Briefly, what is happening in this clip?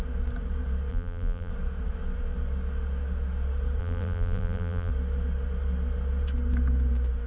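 Cockpit noise of a Cessna Citation CJ4 moving slowly on the ground: a steady low rumble with a constant hum from its Williams FJ44 turbofans.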